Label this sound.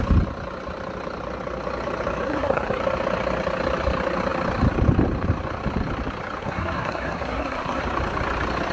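truck engine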